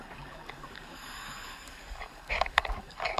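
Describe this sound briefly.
Underwater bubbling and hiss of scuba breathing.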